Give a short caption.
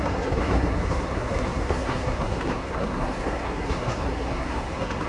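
Freight train of container flatcars rolling past on a curve, the wheels clicking over the rail joints.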